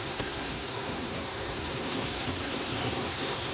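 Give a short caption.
Ground beef sizzling in a frying pan, a steady hiss.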